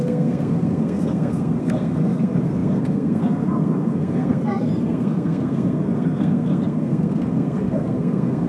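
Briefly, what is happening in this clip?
Steady engine and rushing-air noise inside a jet airliner's cabin during the takeoff roll and initial climb, a loud, even drone.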